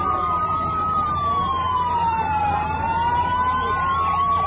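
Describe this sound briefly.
Several emergency sirens wailing at once.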